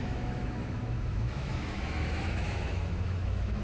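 Low, steady rumble of a car's engine and running gear heard from inside the car, which has its top down.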